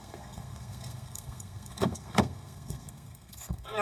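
Footsteps and rustling on a wet path, then two sharp clacks close together about two seconds in and a few clicks near the end as a car's driver door is opened and someone climbs in.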